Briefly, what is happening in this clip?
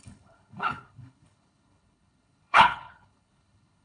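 A Tibetan terrier barking in play at a cat.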